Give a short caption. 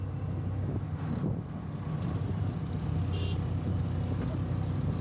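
Auto-rickshaw engine running steadily as it drives along a road, heard from inside the open cabin, with road and traffic noise. A few short high-pitched beeps sound through it.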